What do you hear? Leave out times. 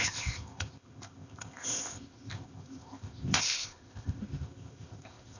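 Spoon and fork clicking against a plate during eating, many short clinks at an uneven pace.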